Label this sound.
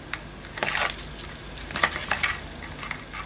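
tape peeling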